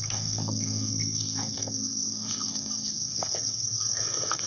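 A steady, high-pitched chorus of insects chirring, with a few faint clicks.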